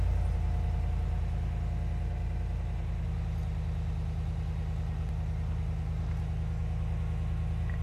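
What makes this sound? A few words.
truck engine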